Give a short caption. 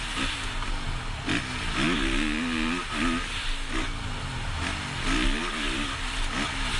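Honda CRF450 motocross bike's single-cylinder four-stroke engine revving up and backing off again and again as it is ridden hard around the track.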